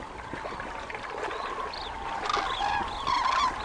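A flock of common cranes in shallow water: many short overlapping calls, busiest in the second half, over splashing and trickling water as the birds bathe and flap their wings.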